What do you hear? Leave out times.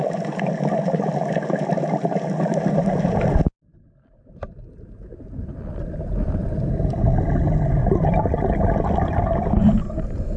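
Muffled underwater rushing and bubbling picked up by a camera in its waterproof housing on a scuba dive, with many small crackling clicks.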